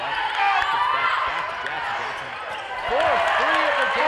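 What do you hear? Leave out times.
Basketball game sounds in an arena: a ball bouncing on the hardwood court among voices in the hall.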